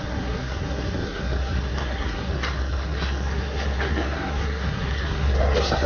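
Steady low outdoor rumble with scattered background voices of people nearby.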